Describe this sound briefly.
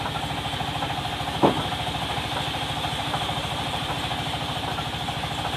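Sawmill band saw and its drive running steadily: a low pulsing drone with a steady high whine.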